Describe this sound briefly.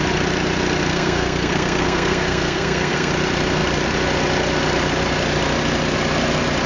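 Gas pressure washer (Echo PW3600) running steadily under load, with the hiss of a 15-inch surface cleaner's spinning spray bar blasting the concrete.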